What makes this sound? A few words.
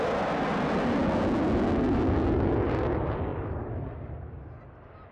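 jet engine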